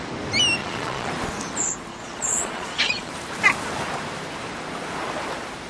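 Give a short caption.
Water washing in a steady hiss, fading in after a moment of silence.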